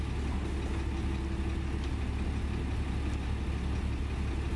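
Heavy diesel engine idling with a steady, even low rumble.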